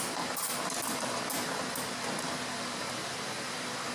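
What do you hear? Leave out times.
Socket ratchets clicking in quick runs as the hood's mounting nuts are loosened.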